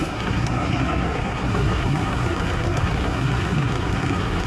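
Mahindra 585 DI XP Plus tractor's four-cylinder diesel engine running steadily, its note changing slightly about one and a half seconds in.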